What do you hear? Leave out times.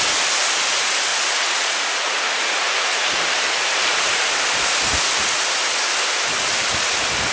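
Steady rushing wash of sea surf along a rocky coast.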